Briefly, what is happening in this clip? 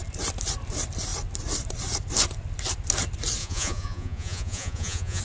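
A whole rohu being sawn through crosswise on a boti's upright curved blade.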